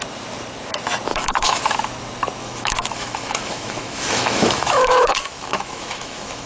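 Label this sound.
cat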